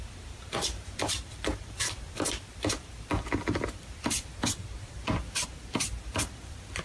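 Posca paint pen's tip being cleaned: a run of sharp, irregular clicks and taps, about three or four a second, starting about half a second in.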